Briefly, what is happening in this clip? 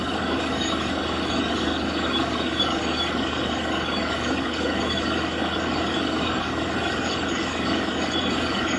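Truck-mounted borewell drilling rig running steadily, its engine and air compressor droning while compressed air blows water and rock cuttings out of the borehole. The gushing water shows the bore has struck water.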